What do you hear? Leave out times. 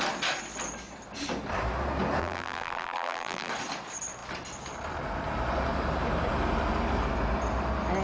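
Truck loaded with bamboo poles manoeuvring, engine running.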